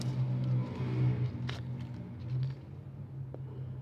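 Paper sticker packet being torn open and the stickers pulled out by hand: crinkling and rustling with a sharp crackle, over a steady low hum.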